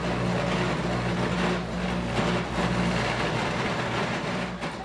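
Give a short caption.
Clog-copying machine running, its cutter carving a wooden clog blank from a model clog with a loud, continuous grinding over a steady motor hum.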